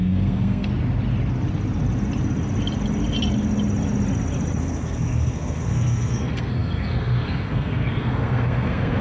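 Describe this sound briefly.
Outdoor ambience: a steady low rumble of distant road traffic.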